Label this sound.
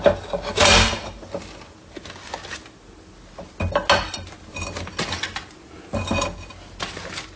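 food packaging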